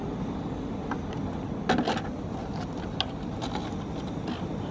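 Steady low rumble of wind on the microphone, with a few knocks and splashes as crayfish are pushed down into a pot of water. The loudest knock comes about two seconds in, and a smaller click a little after three seconds.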